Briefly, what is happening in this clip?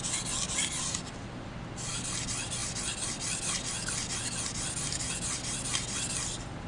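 Steel knife blade scraped back and forth across a whetstone in quick, even sharpening strokes.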